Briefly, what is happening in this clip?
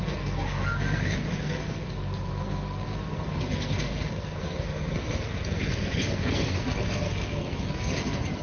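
Diesel engines of a JCB backhoe loader and a farm tractor running, the engine note rising and falling as the loader works soil into the tractor's trailer.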